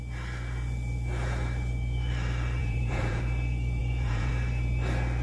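A man breathing hard and rhythmically, about one breath a second, still winded from his workout, over a steady low hum.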